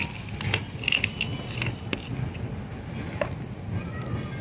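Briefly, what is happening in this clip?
Hands scooping and pressing loose potting soil around a plant in a plastic pot: faint scattered crackling and rustling.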